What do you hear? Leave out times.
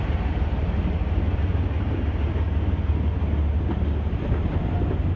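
Class 47 diesel locomotive's Sulzer twin-bank engine working hard as it pulls away with a train of coaches.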